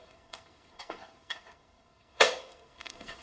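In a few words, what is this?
rustling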